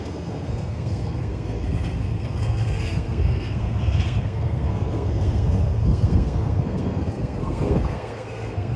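Double-stack intermodal freight train rolling past, its container well cars making a steady low rumble of wheels on rail, with a dip in loudness near the end.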